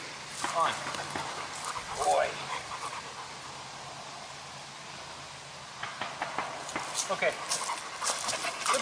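Short spoken cues to a German Shepherd, with the dog panting. A run of light clicks and rustles comes in the last few seconds as the dog climbs down and moves off.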